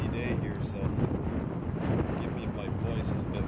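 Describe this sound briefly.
Wind buffeting the microphone outdoors.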